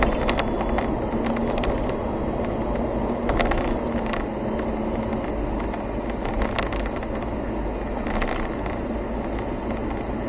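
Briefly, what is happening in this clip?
Car driving along a narrow paved road.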